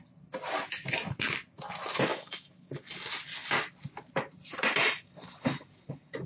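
Crinkling, crackling packaging as a box of Upper Deck hockey cards is handled and unwrapped. Irregular rustles come with a few sharper snaps, the loudest a little past halfway.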